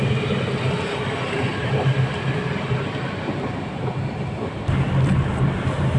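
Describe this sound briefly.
Steady low vehicle rumble of a car on the move, heard from inside the cabin.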